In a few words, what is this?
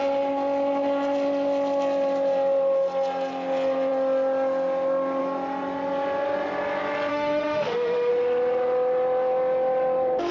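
race car engine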